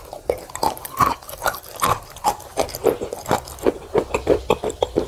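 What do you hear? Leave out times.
Close-miked chewing and crunching of hard chunks of white edible clay coated in wet clay paste: a dense run of small crunches.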